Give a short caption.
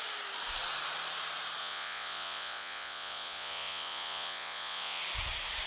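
Makita angle grinder grinding down a weld on an aluminised steel exhaust pipe, a loud, steady, high grinding noise.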